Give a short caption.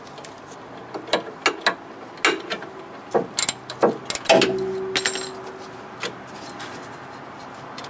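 Irregular light metallic clinks and clicks of metal tools and parts being handled.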